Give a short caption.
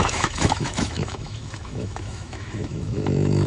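French bulldog wading in a shallow inflatable paddling pool and clambering over its soft rim with a toy in its mouth: water splashing and sloshing with knocks against the vinyl.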